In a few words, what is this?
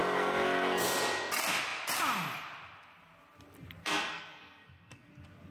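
workshop machine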